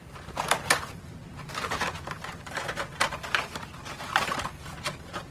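Plastic blister packs of toy diecast cars clicking and rustling as they are handled, pulled from plastic baskets and set down one after another, in irregular light clicks.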